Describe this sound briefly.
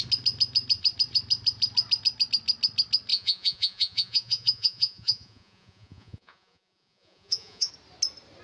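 Fischer's lovebird calling.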